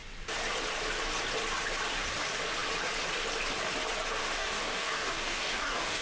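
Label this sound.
running water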